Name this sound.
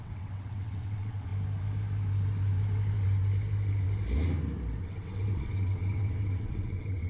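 car engine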